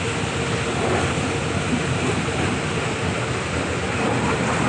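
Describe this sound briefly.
Pressure washer's water jet spraying steadily onto a car's front bumper and grille, a continuous hiss with no breaks.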